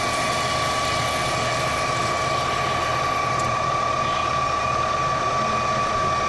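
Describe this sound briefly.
VFD-driven engine lathe running with a tailstock drill boring into the spinning workpiece. The sound is a steady whine over the machine's hum.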